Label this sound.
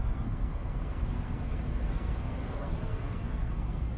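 heavy vehicle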